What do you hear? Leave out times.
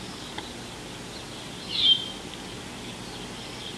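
A bird calling.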